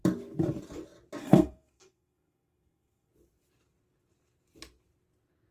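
House cat meowing loudly, two calls in the first two seconds, the second one louder. A single faint click follows about five seconds in.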